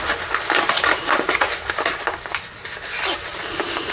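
Paper tissue and a clear plastic sheet being crumpled and handled, making irregular crinkling rustles that thin out in the second half.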